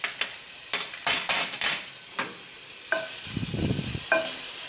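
Garlic-ginger paste sizzling in hot oil in a stainless steel pot while a wooden spoon stirs and scrapes across the pot bottom in a quick series of strokes. The sizzle grows louder from about three seconds in.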